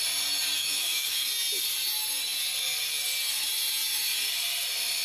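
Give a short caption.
Angle grinder with a cutting disc slicing through a hardened K720 steel knife blade: a steady high-pitched grinding hiss over the motor's whine, the pitch wavering slightly as the disc bites.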